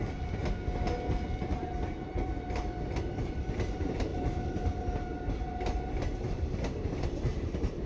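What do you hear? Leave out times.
Passenger coaches of the Kashi Vishwanath Express rolling past: a steady rumble with the rapid clickety-clack of wheels over rail joints.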